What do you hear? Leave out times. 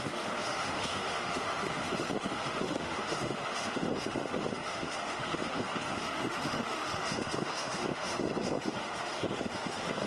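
Tractor engine running under load with a Kartar Straw Warrior round baler working behind it, picking up and baling rice straw with a steady mechanical clatter.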